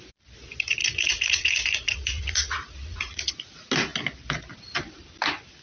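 Small hard plastic toy pieces clicking and tapping as they are handled and set down: a quick run of light clicks, then four louder knocks spaced about half a second apart near the end.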